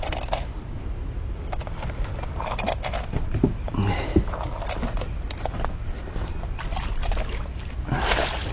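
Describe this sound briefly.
Scattered light knocks and clicks of footsteps and handling on a wooden floating dock, over a steady low rumble.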